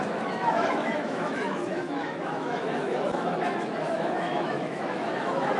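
Indistinct chatter of many people talking at once, a steady low murmur with no single voice standing out.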